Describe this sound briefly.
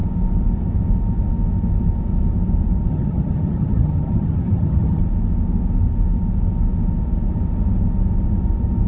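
Car driving along a highway: steady low rumble of tyres on the road, with a faint steady whine.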